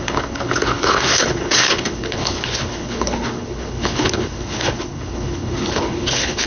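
Soft rustling and flicking of paper banknotes as a stack of cash is fanned and counted by hand, with the crinkle of a clear plastic binder envelope being opened near the start.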